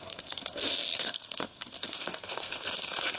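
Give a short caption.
Paper wrapping on a chocolate gift box crinkling and tearing as hands work it open.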